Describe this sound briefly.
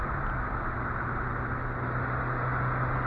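Volvo 144S's four-cylinder engine under load, heard from inside the cabin over wind and tyre noise.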